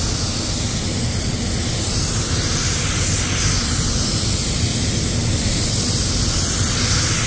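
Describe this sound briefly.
Compressed-air paint spray gun spraying clear coat.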